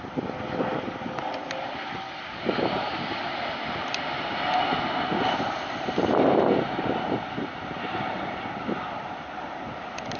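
Airbus A330-900's Rolls-Royce Trent 7000 jet engines at climb power as the airliner pulls away from a touch-and-go, a steady rumbling rush. A couple of louder rushes come through, the loudest about six and a half seconds in.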